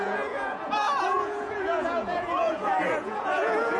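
Many people talking and shouting excitedly over one another, an arena crowd's chatter with several voices overlapping and no clear words.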